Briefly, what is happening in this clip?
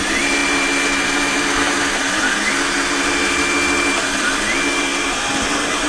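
XYZprinting da Vinci Mini 3D printer printing. Its motors whine in short rising and falling glides as the print head moves, over a steady hum and hiss.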